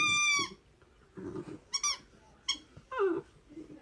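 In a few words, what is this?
squeaky toy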